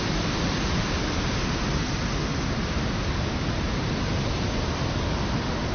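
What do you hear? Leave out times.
Waterfall close by: a loud, steady rush of falling water and spray.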